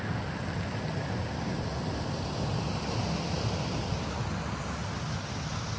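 Steady rushing of water flowing through concrete fish-hatchery raceways, mixed with wind buffeting the microphone.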